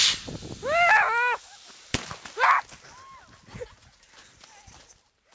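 New Year's rockets on a homemade crate car igniting with a short loud hiss, followed by a single sharp bang about two seconds in: a failed launch. Excited voices call out between them.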